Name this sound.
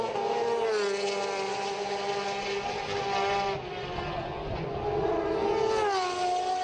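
motorcycle engine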